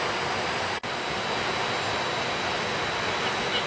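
A steady rushing noise, broken by a brief dropout about a second in.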